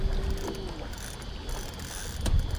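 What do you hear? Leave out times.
Bow-mounted electric trolling motor running briefly.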